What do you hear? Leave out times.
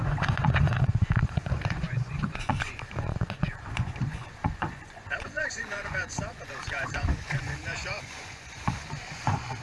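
Water slapping along a boat's hull, wind, and indistinct voices.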